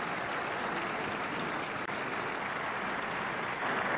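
A large crowd applauding steadily. The applause starts abruptly at the very start, after a moment of dead silence.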